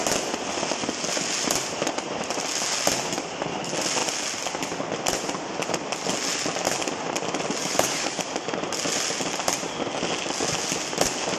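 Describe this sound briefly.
Many fireworks and firecrackers going off at once: a dense, continuous crackling packed with frequent sharp bangs, with no pause.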